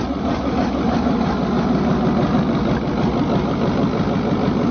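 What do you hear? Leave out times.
Cummins V8 diesel engine on a test stand, running at idle through short open exhaust stacks.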